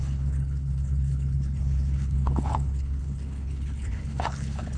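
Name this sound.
water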